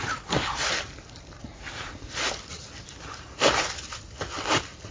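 A person moving on the forest floor and bending to the ground: several short, faint rustles and scuffs of steps and clothing, spaced irregularly.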